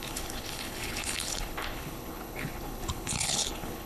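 Close-up crunching and chewing of crispy breaded fried chicken, with a louder crunch near the end.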